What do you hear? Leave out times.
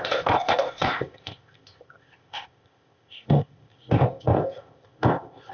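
Cardboard packaging and a plastic bag being handled: irregular rustling, crinkling and scraping, with a few heavier knocks as things are set down on the table.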